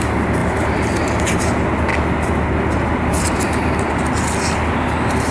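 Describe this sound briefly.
Steady low outdoor rumble, with scattered faint crinkles and clicks of a paper origami crane being creased between the fingers.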